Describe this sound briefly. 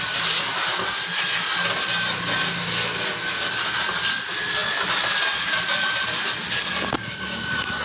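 Wooden mallet striking a chisel into a carved wooden panel in irregular taps.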